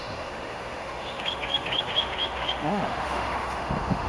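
Western Rock Nuthatch (Sitta neumayer zarudnyi) calling: a quick series of six short, high notes, about four a second, each dropping in pitch.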